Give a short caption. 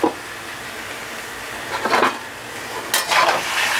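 Beer and water sizzling around halved potatoes in a hot wok, with a few single light knocks.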